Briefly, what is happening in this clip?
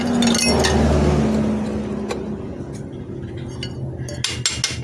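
Irregular light metal clinks and taps from steel tools, a drift and a hammer, being handled and set against a truck gearbox casing and its bearing.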